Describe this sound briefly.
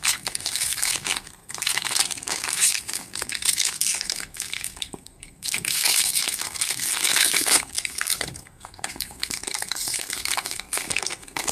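Foil-lined plastic wrapper of an Orion Choco Pie crinkling as hands tear and peel it open. It comes in irregular stretches of crackling with short pauses between.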